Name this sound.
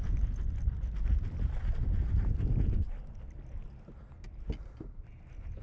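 wind noise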